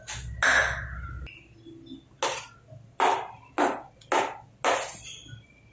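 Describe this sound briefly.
Steel spoon clinking against a stainless steel bowl while stirring thick beetroot and curd pachadi: about eight sharp, ringing clinks at uneven intervals.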